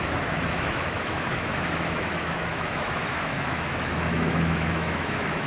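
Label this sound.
engine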